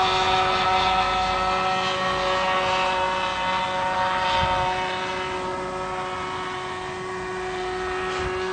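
Radio-controlled model airplane in flight, its motor and propeller giving a steady, even-pitched drone that fades a little and then rises again as the plane circles.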